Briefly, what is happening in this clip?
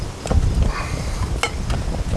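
Wooden spatula clicking and tapping against a small metal cook pot while powdered mashed potato is mixed.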